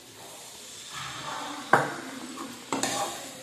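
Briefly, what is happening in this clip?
Metal spoon scraping through chicken pieces in a metal kadai.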